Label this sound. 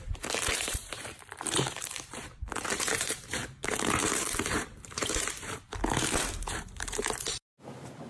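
slime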